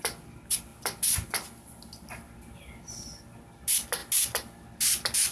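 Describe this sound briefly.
Pump spray bottle sprayed repeatedly: a string of short, sharp hissing sprays.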